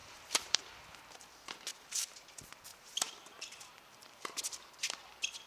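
Tennis racket strokes and ball bounces on an outdoor hard court during a point: two loud cracks close together just under half a second in as the serve is struck, then a string of lighter pops and knocks as the rally goes on.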